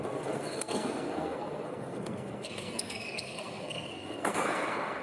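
Badminton rally: a few sharp hits of racket on shuttlecock, with short high squeaks of court shoes near the middle, over the murmur of a reverberant sports hall.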